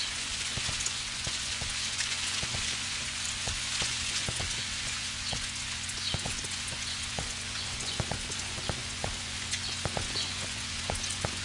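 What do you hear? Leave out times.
Rain falling.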